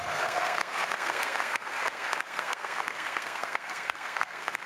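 Audience applauding, many hands clapping, dense at first and thinning toward the end into more scattered claps.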